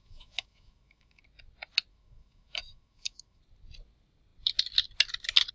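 Scattered single computer clicks, then a quick run of keystrokes on a computer keyboard about two-thirds of the way through.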